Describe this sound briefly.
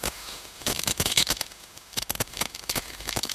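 Clear plastic cling wrap crinkling and crackling as it is pulled off the roll, stretched and smoothed over an exercise ball.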